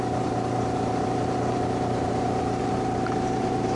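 A motor running steadily: a low hum with a constant high whine that does not change. There is a faint click about three seconds in.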